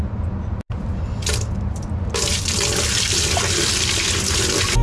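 Water poured in a steady stream into a plastic sump pit basin, splashing onto the submersible sump pump, to fill the pit and test the pump. The pouring starts about two and a half seconds in.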